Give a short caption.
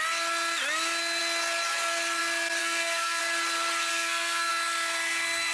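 Small petrol engine running at high speed while cutting very tall, dense grass. Its pitch drops sharply and climbs back several times.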